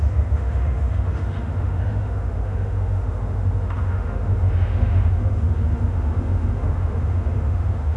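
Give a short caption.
Low, steady rumble of a Norfolk Southern freight train's diesel locomotives approaching out of a tunnel.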